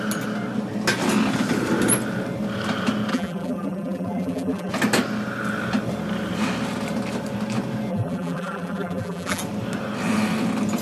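Steady hum of dental operatory equipment, with soft hissing that comes and goes and a few light clicks of metal instruments.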